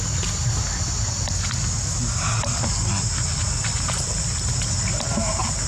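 Steady, high-pitched insect chorus, with one sharp click about two and a half seconds in and a few faint ticks and rustles.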